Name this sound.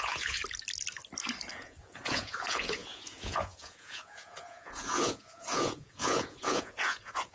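knife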